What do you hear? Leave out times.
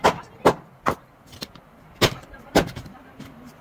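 A hatchet splitting firewood.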